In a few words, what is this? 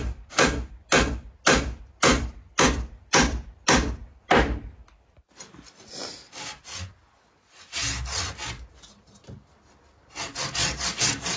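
hand saw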